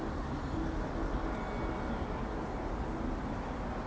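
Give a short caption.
City traffic and road noise heard while riding in a traffic lane.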